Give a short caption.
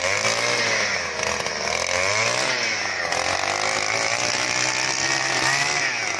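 Handheld two-stroke petrol earth auger boring into soil.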